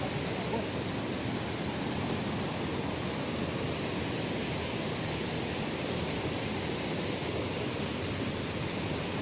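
Steady rush of a fast river tumbling over rocky rapids, running high and rough with white water.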